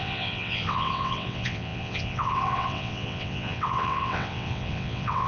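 A bird calling over and over: a short, clear note that rises quickly at its start and then holds, repeated about once every second and a half, with fainter higher chirps in between.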